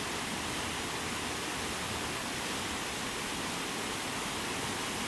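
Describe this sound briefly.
Skykomish River white-water rapids rushing over rocks: a loud, steady rush of water that holds even throughout.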